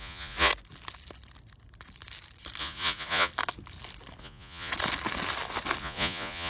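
Thin clear plastic bag crinkling and tearing as it is pulled open by hand, with a sharp crackle about half a second in and a steady run of crinkling over the last couple of seconds.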